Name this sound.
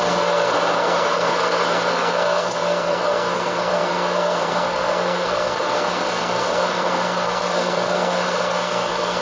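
pressure washer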